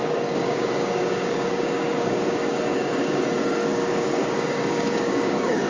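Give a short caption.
Home-built CNCRP 4896 CNC router cutting holes in MDF with a 1/4-inch upcut spiral bit: a steady whine with the rushing noise of dust extraction drawn through the brush dust shoe and its hose.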